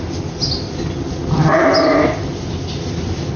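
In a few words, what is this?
sheep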